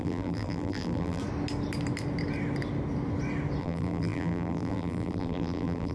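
A quick run of sharp clicks about a second in: a small hard snail shell knocked and skittering across stone tiles as a kitten bats it. This sits over a steady low hum of outdoor background noise, with faint bird chirps.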